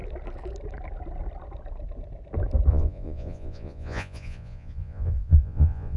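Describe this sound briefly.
Muffled water sloshing and gurgling heard through a GoPro's waterproof housing, with heavy low rumbling and frequent knocks against the case.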